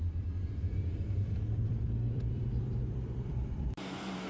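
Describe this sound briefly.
Off-road vehicle engines across several short clips. First a 4x4's engine runs steadily while driving.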